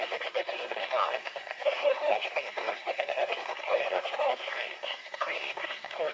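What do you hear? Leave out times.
NOAA Weather Radio broadcast voice reading a flood watch statement, heard through the small speaker of a Midland weather alert radio.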